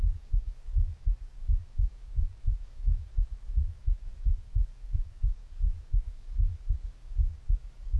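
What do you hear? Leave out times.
A person's heartbeat picked up through the belly: a steady, regular run of low, dull thumps.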